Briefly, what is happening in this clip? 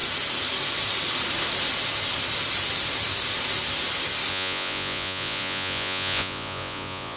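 Handheld air plasma cutter cutting through the steel wall of a tank, a steady loud hiss of the plasma jet.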